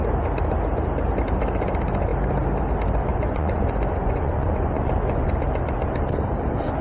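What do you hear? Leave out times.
Steady low rumbling noise, typical of handling and wind noise on a handheld camera's microphone while it is carried about.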